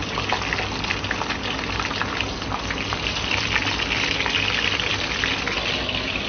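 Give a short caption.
Mackerel deep-frying in hot oil: a steady, dense sizzle full of small crackles and pops.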